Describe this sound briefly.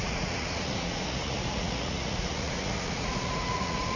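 Steady roar of Niagara Falls, an even rush of falling and churning water with no breaks.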